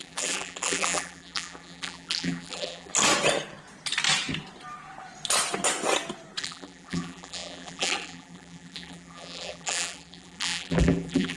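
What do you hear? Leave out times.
Close-up eating sounds.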